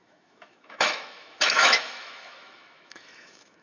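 Metal clanks as the forklift's swing-out LP tank bracket is swung back into place and latched: a sharp knock about a second in, then a louder clank that rings on and fades, with a few faint clicks after.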